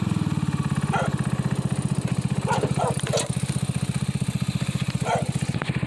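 Trailmaster XRS mini buggy's 150cc big-bore engine idling with a steady putter. A dog barks several times over it.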